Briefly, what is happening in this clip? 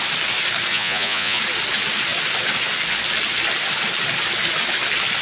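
Water from a granite wall fountain falling down the wall face into a shallow pebble-lined pool: a steady, even splashing.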